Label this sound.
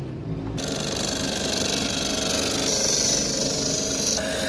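wood lathe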